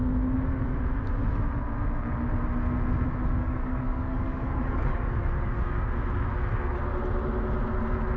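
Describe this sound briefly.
A 48 V electric scooter riding along a road: wind rushing over the camera microphone and tyre rumble.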